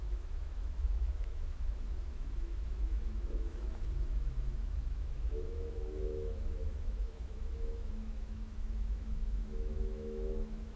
kautenbach, railroad crossing
At the gates of a railroad crossing close to the station. The warning signal as the gates close and a train passing by slowly.
At the end a kind of mysterious sound evolution by the long electric wires.
Kautenbach, Bahnübergang
An den Bahnschranken nahe des Bahnhofs. Das Warnsignal beim Schließen der Schranken und ein Zug, der langsam vorbeifährt. Am Ende ein mysteriöses Geräusch bei den langen elektrischen Drähten.
Kautenbach, passage à niveau
Sur un passage à niveau avec barrières proche de la gare. Le signal d’alerte indique que les barrières se ferment et un train passe à faible vitesse. À la fin, une sorte de bruit mystérieux qui se propage sur les long fils électriques.
Project - Klangraum Our - topographic field recordings, sound objects and social ambiences
Kautenbach, Luxembourg, 9 August 2011